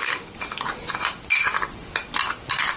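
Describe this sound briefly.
A metal teaspoon stirring a dry salt-and-spice mix in a small glass bowl.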